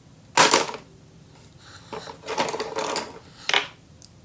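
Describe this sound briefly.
Cosmetics being handled while lips are lined.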